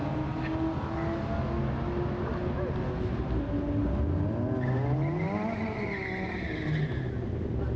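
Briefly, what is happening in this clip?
Drag-racing cars, among them a Ford XR8 ute with its V8, launching from the line and accelerating down the quarter mile. The engine notes climb in pitch and drop back at each gear change.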